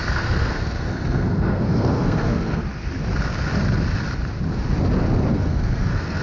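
Wind buffeting a GoPro's microphone while riding down a groomed ski slope, a steady low rumble, with the hiss of edges scraping the snow swelling on the turns, about one and a half and four and a half seconds in.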